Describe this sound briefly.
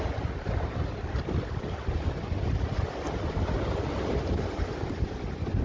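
Wind buffeting the microphone over waves washing against rocks, a steady rushing noise.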